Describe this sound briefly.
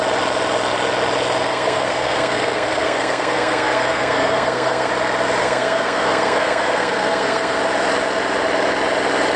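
Allis-Chalmers 7580 four-wheel-drive tractor's turbocharged six-cylinder diesel pulling hard under load with a multi-bottom moldboard plow. The engine holds a steady pitch and level throughout.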